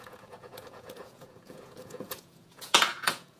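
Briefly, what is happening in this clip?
Light handling sounds on a steel welding table: scattered scraping and clicks from metal chips and tools around a freshly drilled hole being threaded with a hand tap.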